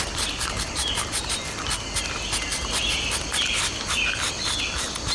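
Quick, irregular crisp clicks, several a second, of a caterpillar chewing the edge of a leaf, with short high bird chirps behind.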